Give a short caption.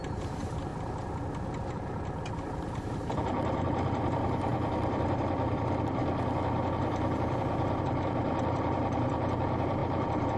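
Detroit Diesel Series 60 diesel engine of an MCI D4000 coach idling, heard from the rear seats inside the bus.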